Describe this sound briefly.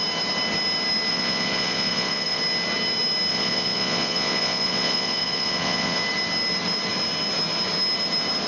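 AiResearch Garrett GTP70-9 turboshaft engine running at a steady speed: a high turbine whine with several level tones over a loud rushing hiss, with no change in pitch.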